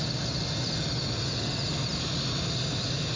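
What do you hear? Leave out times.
Helicopter engines and rotor heard from on board in flight.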